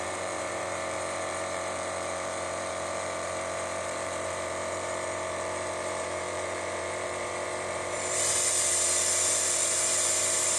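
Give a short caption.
Steady mechanical whine from the carbon-cleaning equipment's pump.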